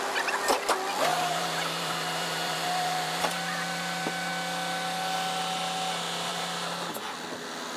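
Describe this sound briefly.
Tilt-tray tow truck's hydraulics and winch running as a car is let down the tray.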